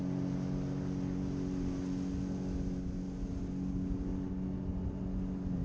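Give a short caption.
Sea-Doo personal watercraft engine pulling away.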